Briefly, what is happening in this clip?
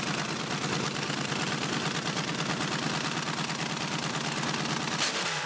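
Two nitro-burning dragster engines running together on open exhaust headers, a loud, harsh, popping idle.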